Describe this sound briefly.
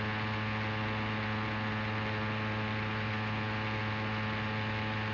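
Rans S-12 Airaile ultralight's engine and propeller running steadily at flying power, heard from inside the cockpit as a constant low drone with a rush of air.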